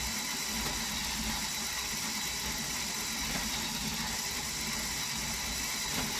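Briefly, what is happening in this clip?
LEGO Technic kinetic mechanism's motor and plastic gear train running with a steady whir and a light ratcheting rattle of the gears.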